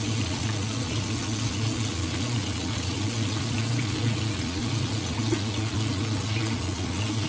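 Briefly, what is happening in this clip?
Fish frying in hot oil in a frying pan: a steady sizzle, with a steady low hum underneath.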